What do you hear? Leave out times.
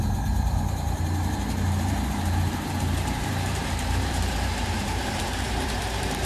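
45 mm gauge garden model train running on the track.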